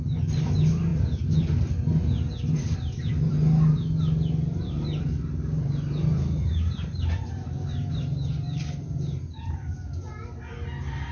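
Backyard chickens: a rooster crowing about seven and a half seconds in, amid clucking and many short high chirps. A steady low rumble underlies it all and is the loudest sound.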